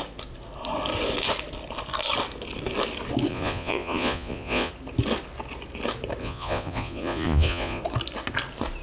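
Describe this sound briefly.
Close-miked eating of chili-oil instant noodles.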